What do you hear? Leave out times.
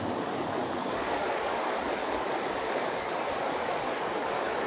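Mountain stream rushing over rocks and small rapids.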